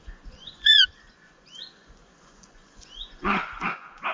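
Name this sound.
animal call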